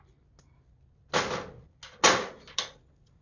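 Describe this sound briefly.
Steel bolts and nuts clinking and knocking against the steel frame of a folding hitch cargo rack as they are fitted through its joint bracket by hand. A series of separate sharp clinks and knocks with short rattling clusters.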